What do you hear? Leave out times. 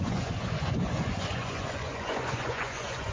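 Shallow river rushing over rocks, a steady wash of water.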